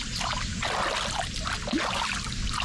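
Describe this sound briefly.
Water scooped by hand and splashed and trickled over a small dog in a water-filled inflatable boat.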